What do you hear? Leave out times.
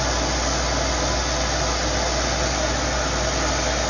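Journeyman 200R CNC milling machine running: a steady whirring hiss with a faint low hum under it.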